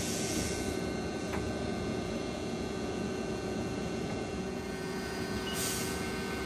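Powered-up Haas ST10Y CNC turning centre humming steadily, with several steady tones over a low rumble. Short hisses come at the start and about five and a half seconds in.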